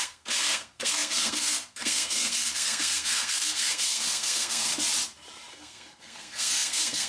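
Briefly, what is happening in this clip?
120-grit sandpaper rubbed back and forth by hand over dried, raised drywall compound, knocking off the rough edges, in rapid, even strokes.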